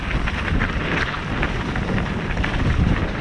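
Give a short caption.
Mountain bike descending a trail of dry leaves and loose gravel: the tyres crunch and the bike rattles with many small knocks over the stones, while wind buffets the camera microphone.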